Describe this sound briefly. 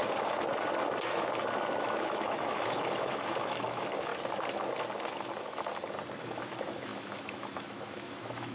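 Electric kettle heating water to the boil.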